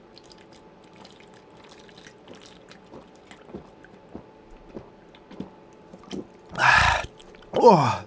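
A man gulping beer from a can in one long draught: a run of quiet swallows. About six and a half seconds in, a loud breath out, then a falling voiced 'aah' as he stops drinking.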